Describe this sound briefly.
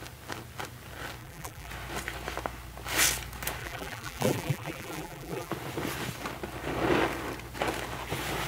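Scrub Daddy sponges squeezed and worked in rubber-gloved hands in a bucket of thick cleanser suds: quiet wet squishing of sponge and foam in irregular squeezes, with a few sharp clicks.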